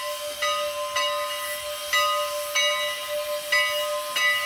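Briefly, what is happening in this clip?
Canadian National 89's 2-6-0 steam locomotive ringing its bell over and over as it moves.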